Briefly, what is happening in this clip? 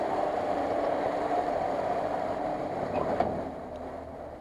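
Off-road vehicle engines working through deep mud, with sudden jumps in loudness where the footage cuts.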